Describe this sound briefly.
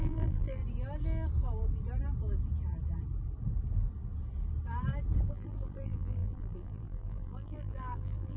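Steady low road and engine rumble inside a moving Hyundai's cabin, with voices talking now and then over it.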